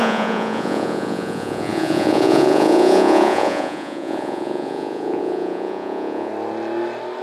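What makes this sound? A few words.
car engine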